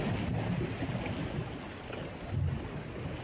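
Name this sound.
waves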